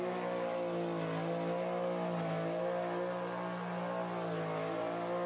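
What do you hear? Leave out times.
Side-by-side UTV engine held at high revs as it churns through deep mud and water.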